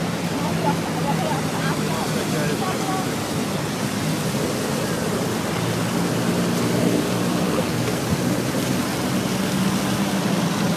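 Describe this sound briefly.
Wind rushing over a phone microphone while cycling, with people's voices in the background.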